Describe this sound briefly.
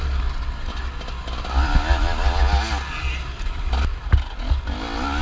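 Two-stroke engine of a TM 250 EN enduro motorcycle revving hard and falling back again and again as the rider accelerates and shifts, heard from on board with heavy wind rumble on the microphone. There are occasional sharp knocks as the bike crosses rough ground.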